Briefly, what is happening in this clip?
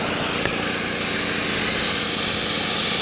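Sandblaster nozzle blasting abrasive sand onto a flat steel plate.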